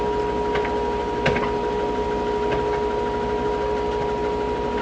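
Steady electrical hum from a hot electric kiln, with a faint click about one and a half seconds in and a few light ticks as its lid is lowered.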